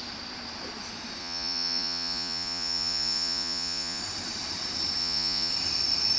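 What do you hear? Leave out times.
DB class 219 diesel locomotive (219 016-3) and its train running into the station, a high multi-tone squeal from the running gear over the rumble of the train, growing louder as it draws near.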